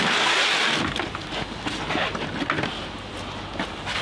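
Oven tray scraping as it slides out, carrying clay-wrapped chickens that have finished baking. A loud scrape lasting under a second comes first, then scattered knocks and clicks, one sharp click near the middle.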